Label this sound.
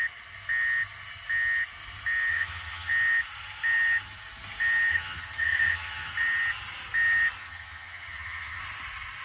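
RC snow groomer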